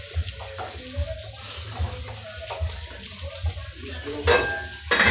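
Close-miked eating by hand: fingers working rice and fried fish on a plate, then wet chewing and mouth smacking. There are two louder bursts near the end.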